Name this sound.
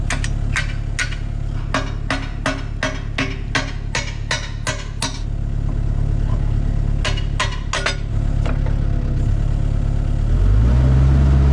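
excavator engine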